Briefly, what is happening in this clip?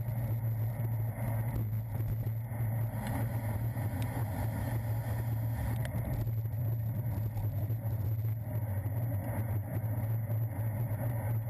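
Steady, loud low rumble of wind and road vibration from a bicycle rolling over wet pavement, picked up by a handlebar-mounted GoPro Hero 2.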